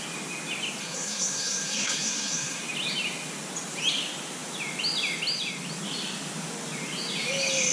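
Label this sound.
bird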